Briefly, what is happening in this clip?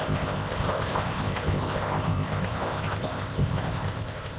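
Steady waterside wind and water noise, an even rushing hiss with no distinct events.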